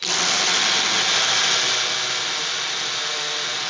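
Corded 800-watt hammer drill in hammer mode driving a masonry bit into a concrete block. It starts suddenly a moment in and then runs steadily and loudly.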